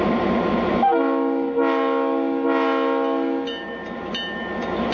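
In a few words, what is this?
locomotive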